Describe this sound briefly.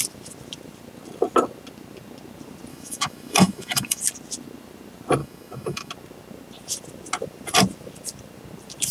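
A small pointed metal tool scraping and tapping on a glazed ceramic bowl along its glued cracks, in faint, irregular little scratches and clicks.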